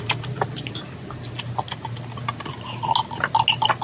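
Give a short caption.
A person eating braised chicken and glass noodles: chewing, with many light clicks of utensils against a dish and a few louder clacks, over a low steady hum.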